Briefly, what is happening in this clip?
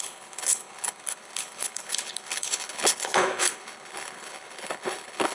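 Small pocket-multitool scissors snipping through clear plastic shrink-wrap on a box.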